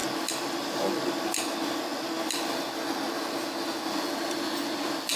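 Chopsticks clicking against a china plate four times, at uneven intervals, while noodles are stirred and mixed with sauce, over a steady low hum.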